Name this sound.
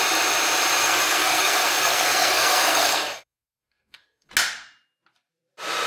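vacuum cleaner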